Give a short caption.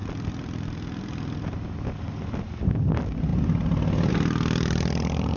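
Harley-Davidson V-twin motorcycles running at highway speed, with heavy wind buffeting on the microphone.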